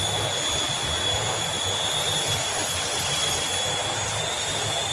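Steady outdoor background noise: a low, unsteady rumble with a constant thin high-pitched drone above it.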